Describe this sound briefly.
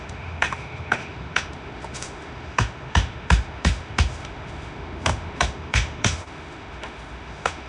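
A mallet knocking tent pegs into the ground.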